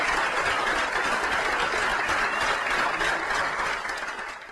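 An audience applauding steadily, then dying away quickly near the end.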